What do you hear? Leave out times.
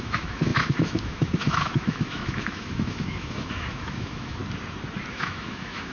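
A horse's hooves drumming on grass turf at a canter.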